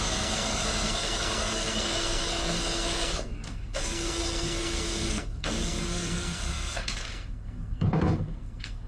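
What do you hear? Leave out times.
Cordless drill driving screws down through a board panel. After a few clicks and knocks.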